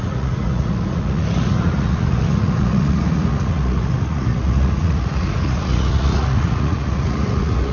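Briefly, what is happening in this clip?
Busy street traffic.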